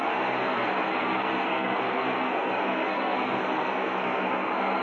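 Airbus A320-232's IAE V2527 turbofan engines running at taxi idle: a steady rushing noise with a few steady low hums and a thin high whine.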